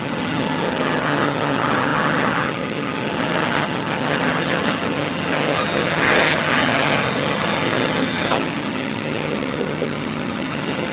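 Honda Passport's V6 engine working up a steep rocky climb, its revs dropping and rising again several times, with rushes of noise from about one and a half to eight and a half seconds in.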